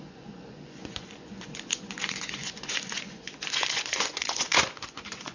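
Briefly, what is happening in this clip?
A 2020 Topps Heritage baseball card pack being torn open by hand, its wrapper crinkling and ripping.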